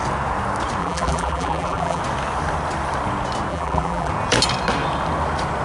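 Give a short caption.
Steady outdoor hiss of woodland air, broken by a few short sharp knocks.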